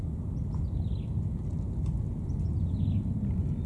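Steady low outdoor rumble with a bird calling twice, each call a short cluster of high notes sliding down in pitch.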